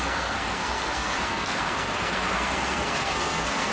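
Steady background noise, a hiss with a low rumble under it, holding level throughout, with a few faint ticks.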